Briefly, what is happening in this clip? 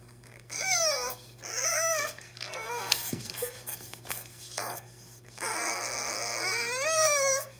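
French bulldog puppy whining and crying in high, wavering, baby-like cries.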